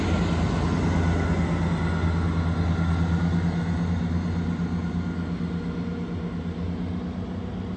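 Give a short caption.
Class 158 diesel multiple unit pulling away.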